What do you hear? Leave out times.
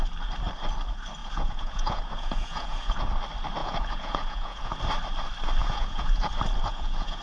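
Rocky Mountain Thunderbolt mountain bike ridden fast on a dirt forest trail: tyres on dirt and a constant rattle of clicks and knocks from the bike over bumps and roots, over a steady low rumble.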